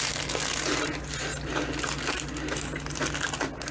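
Paper wrapping around a sandwich crinkling in the hands as it is held and bitten, with soft biting and chewing close to the microphone.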